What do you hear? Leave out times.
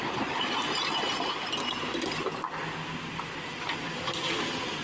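SANY SY225 hydraulic excavator's diesel engine running, its pitch rising and falling under hydraulic load as the bucket works a pile of broken rock. Several loud bursts of rock scraping and clattering.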